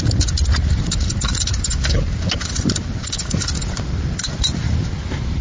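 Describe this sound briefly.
Ratchet wrench clicking in quick runs as a bolt is worked loose on the seized AC compressor's mounting.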